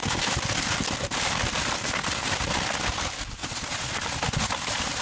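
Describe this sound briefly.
Plastic bubble wrap crinkling and crackling with many small clicks as it is handled and pulled out of a cardboard box.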